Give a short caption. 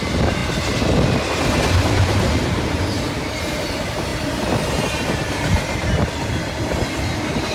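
Double-stack container train rolling steadily past: steel wheels clattering over the rails, with high wheel squeals that come and go again and again.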